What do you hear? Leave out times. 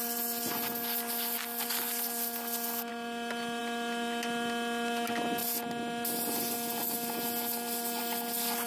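A steady, even hum made of several held tones, one low and a few higher ones above it, with a few faint clicks.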